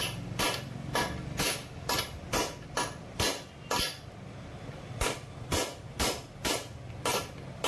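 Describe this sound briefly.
Hammer striking to drive a bearing into its seat in a Royal Enfield Bullet engine's crankcase half.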